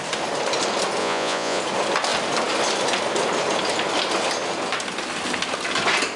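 Loose rock and earth pouring from a chute into a steel bin, a continuous loud rattling clatter dotted with sharp knocks.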